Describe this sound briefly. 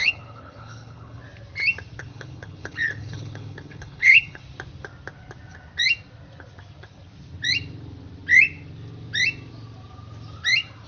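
Javan myna calling over and over.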